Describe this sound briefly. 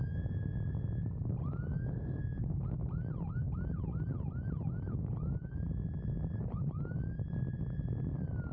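Police motorcycle siren sounding in a mix of short quick whooping chirps and longer wails that rise and hold.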